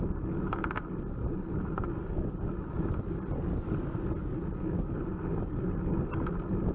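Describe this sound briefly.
Steady wind and road noise picked up by a bicycle's handlebar camera as the bike climbs at about 10 mph, with a few faint clicks.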